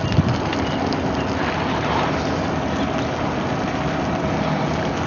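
Steady low rumble of a fire engine's motor running, with a faint steady hum over it and one small knock under half a second in.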